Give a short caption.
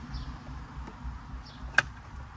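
A plastic electrical box and cable being handled and pushed into a plastic recessed wall box.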